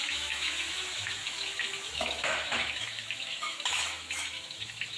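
Battered banana pieces frying in hot oil: a steady sizzle full of fine crackles, surging louder about two and a half seconds in and again near four seconds.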